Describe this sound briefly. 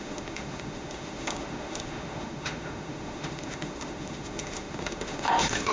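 Red-breasted parakeet tugging at plastic snack bags in a cardboard box.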